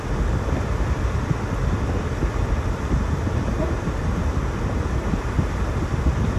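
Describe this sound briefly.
Steady low rumble and hiss of a vehicle on the move: road and wind noise.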